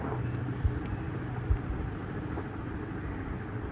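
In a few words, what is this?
background hum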